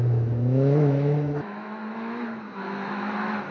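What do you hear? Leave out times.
Rally cars passing one after another, three passes in all. Their engines are revved hard, the pitch dipping and climbing again and again as the drivers lift, brake and change gear.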